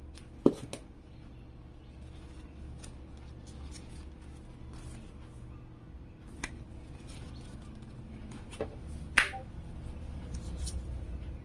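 Paper and card being handled over an open cardboard box: the booklet and sticker sheets rustle and slide, with a few sharp taps and snaps. The loudest is under a second in, and two more come close together near the end.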